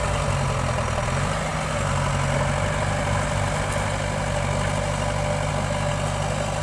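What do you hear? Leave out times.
Diesel engines of a JCB backhoe loader and a tractor running steadily at low revs.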